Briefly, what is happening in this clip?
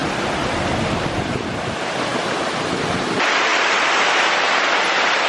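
Rushing water of a mountain stream and waterfall, a steady hiss.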